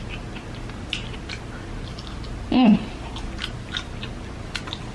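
Close-miked chewing of pulled rotisserie chicken meat, with small wet mouth clicks. A short hummed voice sound comes a little before the middle.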